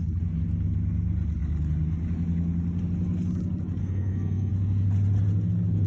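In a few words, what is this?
car interior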